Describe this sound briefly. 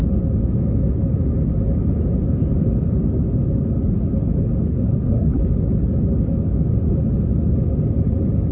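Cabin noise of an Airbus A320-232 climbing out after takeoff: a loud, steady rumble from its IAE V2500 engines and the rushing air, with a faint steady hum on top.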